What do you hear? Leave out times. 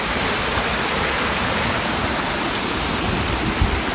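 Small waterfall and rain-swollen creek pouring over rock ledges: a steady rush of falling water.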